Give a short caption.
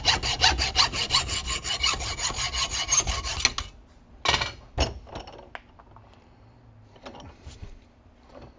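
Hand hacksaw cutting through metal bar stock in rapid, steady rasping strokes: the rough cutting-out of a part's profile. It comes in two long spells.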